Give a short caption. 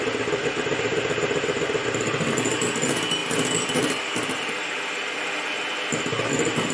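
Electric hand mixer with twin beaters running steadily, whisking egg whites and caster sugar into meringue in a glass bowl, with the sugar added while it runs.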